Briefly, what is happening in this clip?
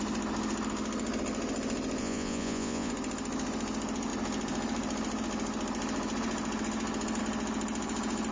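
The Lombardini 5LD 825-2 two-cylinder air-cooled diesel of a BJR F 3800 compact tractor, running steadily while the tractor drives along, heard from the driver's seat.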